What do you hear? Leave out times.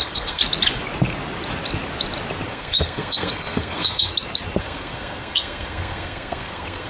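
Baby chick peeping.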